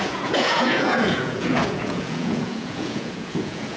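Audience applause fading away, followed by coughs and low murmuring.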